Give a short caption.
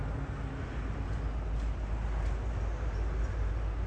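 Bitzer 6FE-44Y six-cylinder semi-hermetic reciprocating refrigeration compressor running on test after an overhaul, giving a steady low hum and rumble.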